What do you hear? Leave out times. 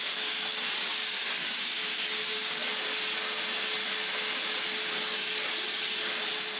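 Electric paint sprayer's turbine running steadily with a loud hiss of air while spraying paint onto a tractor.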